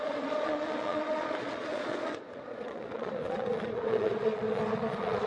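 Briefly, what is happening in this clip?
A pack of Legends race cars, with Yamaha motorcycle engines, running flat out around an oval with several engine notes overlapping.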